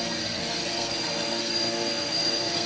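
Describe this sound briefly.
Cordless drill with a small twist bit drilling a hole through the plastic seat-belt arm housing. A short spin comes first.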